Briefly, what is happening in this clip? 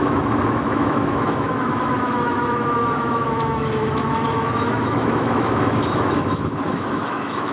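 Diesel boom-truck engines running steadily.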